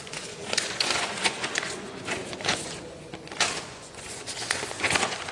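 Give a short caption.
Chalk on a blackboard.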